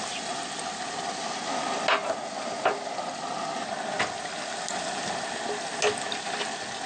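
Beef ribs deep-frying in a turkey-fryer pot of hot oil, a steady bubbling sizzle. A few sharp clinks cut through it, the loudest about one and a half seconds in.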